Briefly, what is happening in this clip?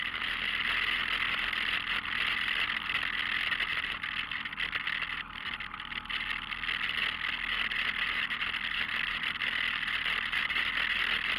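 Off-road vehicle's engine running steadily as it drives along a rough dirt trail, picked up by a camera on the hood, with a steady hiss over it.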